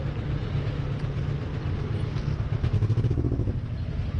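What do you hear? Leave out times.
A motor vehicle's engine running close by.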